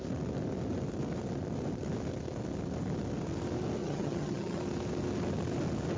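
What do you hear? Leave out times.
Picklefork race boat's engine running hard at speed.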